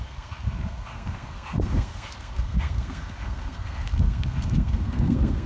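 Hoofbeats of a horse cantering on dirt arena footing, dull thuds in an uneven rhythm, growing louder toward the end as it comes up to a jump.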